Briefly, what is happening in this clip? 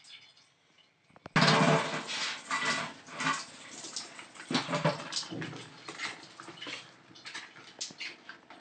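Water running and splashing in an RO water purifier as its plastic push-fit tubing is handled, with short clicks and knocks.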